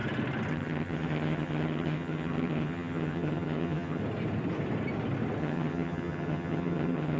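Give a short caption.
Tractor engine running steadily under load, turning the PTO shaft of a tractor-mounted mud loader as it throws soil into a trolley. It is a dense, even mechanical noise that stays level throughout.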